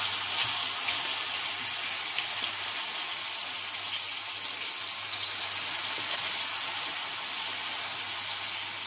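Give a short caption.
Chicken and vegetables sizzling in a stainless steel pan as they fry, stirred now and then with a wooden spoon that knocks lightly against the pan.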